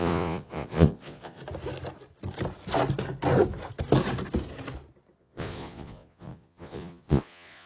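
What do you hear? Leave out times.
A cardboard shipping box being handled and torn open: knocks and thumps of the box being moved, with stretches of ripping and tearing cardboard and packing tape.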